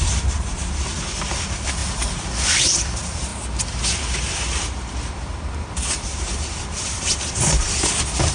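Nylon shell of a packed down blanket rustling and swishing as it is slid out of its stuff sack and unfolded, over a low steady rumble. The loudest swish comes about two and a half seconds in, with two shorter ones near the end.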